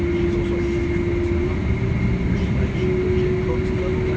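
Boeing 767-300ER engines running at taxi power, heard inside the passenger cabin as a steady low rumble with a held whining tone that shifts slightly in pitch twice.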